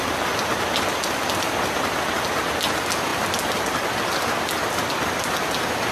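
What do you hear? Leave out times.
Steady heavy rain: an even hiss of falling rain with scattered sharp ticks of individual drops hitting a surface.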